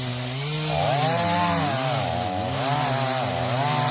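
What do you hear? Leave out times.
Chainsaw cutting into a dead tree.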